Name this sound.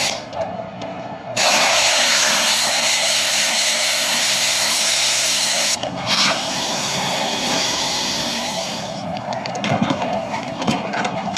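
pressure release, drill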